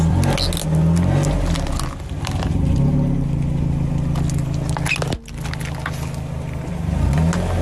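A car's engine running and briefly revving a couple of times, with sharp cracks and crackles as objects are crushed under its tyres. The sound cuts off suddenly shortly before the end.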